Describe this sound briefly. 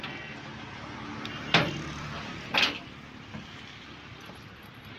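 Heavy steel tie-down chain clanking and rattling against a steel trailer deck as it is handled.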